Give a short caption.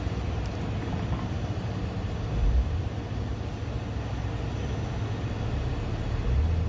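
A steady low rumble, like a running vehicle.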